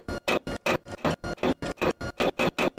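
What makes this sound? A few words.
ticking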